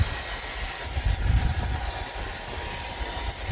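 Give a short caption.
Electric air pump blowing air through a hose into a large inflatable toy.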